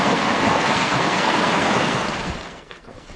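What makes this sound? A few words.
stream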